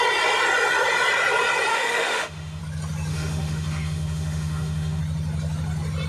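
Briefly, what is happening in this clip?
Truck-mounted borewell drilling rig's engine and compressor running hard with a loud high-pitched whine.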